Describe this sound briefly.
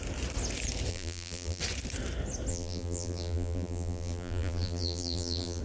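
Small birds calling outdoors: short, high, down-sweeping chirps in scattered bursts.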